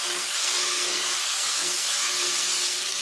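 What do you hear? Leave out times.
Woodworking tools at work: a power tool runs steadily.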